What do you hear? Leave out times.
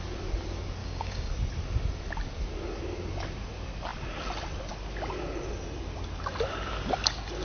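Large hooked carp splashing at the surface close to the bank, with irregular water sloshing and dripping as it is drawn into a landing net.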